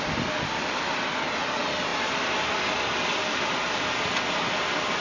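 Steady running noise of a Suzuki Swift's 1.2-litre inline-four idling, heard from beside the car, with one short click about three and a half seconds in.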